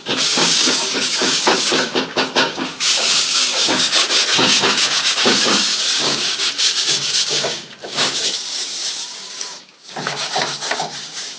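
Mason's trowel scraping and smoothing wet cement over a concrete countertop in repeated short strokes, with two brief breaks in the second half.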